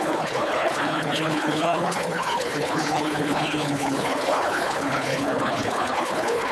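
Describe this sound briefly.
A dense crowd shouting and chattering as people push and jostle, many voices overlapping at once. A low steady hum comes and goes underneath.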